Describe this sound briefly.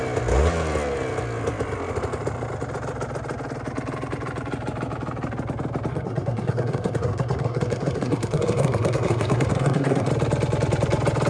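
Aprilia RS125's 125 cc two-stroke single-cylinder engine idling steadily.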